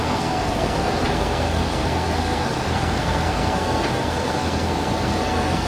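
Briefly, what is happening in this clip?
Workshop vehicle lift's motor running steadily, raising the van body clear of the rear axle that rests on a jack below. It is a constant hum with a thin, steady whine.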